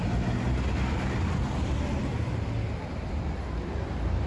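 Street traffic: car engines running and tyres on the road as cars pass close by, with a passing car's noise swelling in the first couple of seconds.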